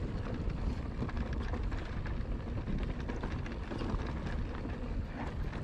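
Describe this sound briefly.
Electric mountain bike riding down a rough, rocky dirt trail: tyres grinding over dirt and rock and the bike rattling with many quick knocks over the bumps, with steady wind rumble on the microphone.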